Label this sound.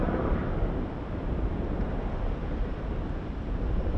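lava fountain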